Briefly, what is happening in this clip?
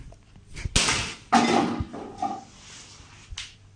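A mobile phone being knocked and dropped on hard surfaces.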